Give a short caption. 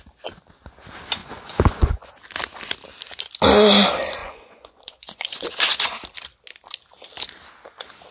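Chewing and crunching of sour gum close to a phone microphone, with irregular knocks and crackles.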